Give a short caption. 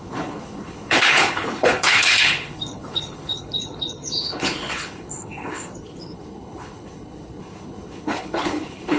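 Knocks, clicks and rattles of a folding wagon cart's metal frame and its load being handled.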